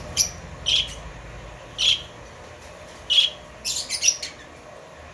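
Rosy-faced lovebirds giving short, high-pitched chirping calls, about eight in all, with a quick run of three about three and a half seconds in.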